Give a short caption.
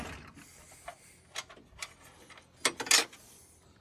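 Light metallic clicks and knocks of a metal mounting bracket being handled and fitted into place against a truck's front frame.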